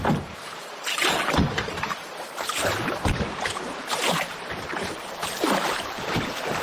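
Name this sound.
canoe paddling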